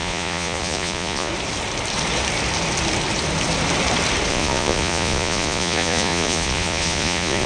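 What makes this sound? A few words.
rain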